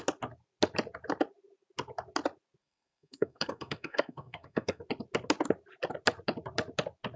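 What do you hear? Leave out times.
Typing on a computer keyboard, in runs of rapid keystrokes broken by brief pauses.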